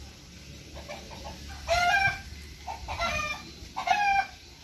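Chicken calling: a series of four short, drawn-out pitched calls starting about two seconds in, repeating about once a second.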